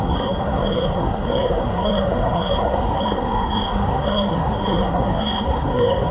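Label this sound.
cricket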